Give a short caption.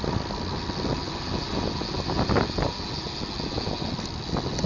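Steady rumble of wind and road noise from a road bicycle riding at speed.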